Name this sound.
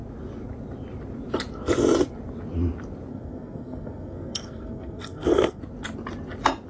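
spoon and bowl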